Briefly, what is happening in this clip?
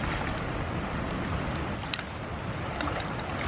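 Steady noise of strong wind, about 20 to 25 miles an hour, blowing on the microphone.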